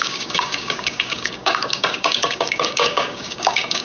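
A whisk beating a runny egg mixture in a ceramic bowl, with rapid clicks and taps of the whisk against the bowl. The clicks come thicker and louder in the middle.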